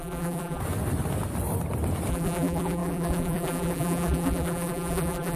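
Strong wind buffeting the microphone in a steady low rumble, over the rush of water along a sailing dinghy's hull.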